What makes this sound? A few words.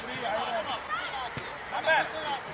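children's voices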